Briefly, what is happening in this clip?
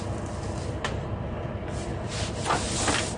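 Clear plastic protective film on a diamond-painting canvas rustling and crinkling as it is handled and smoothed by hand, with scattered light taps, over a faint steady hum.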